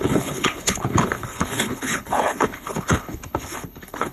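A cardboard shipping box being worked open by hand: irregular taps, knocks and scraping of cardboard flaps and packing tape.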